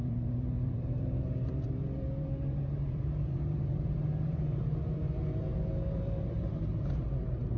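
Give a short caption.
Citroen C1 engine heard from inside the cabin, pulling uphill under load with its pitch rising slowly as the car gains speed. The exhaust still has its catalytic converter fitted.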